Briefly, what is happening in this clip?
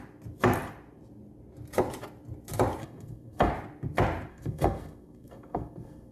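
Chef's knife slicing and chopping garlic cloves on a cutting board.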